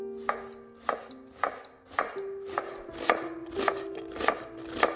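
Large kitchen knife chopping a red onion on a wooden cutting board: about ten sharp knife strikes on the board, roughly two a second, coming a little faster toward the end.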